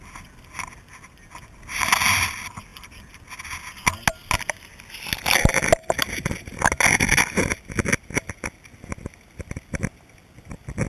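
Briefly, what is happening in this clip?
Knocks, clicks and rubbing picked up underwater by a GoPro Hero 2 in its sealed housing as it goes down on braided line beneath lake ice.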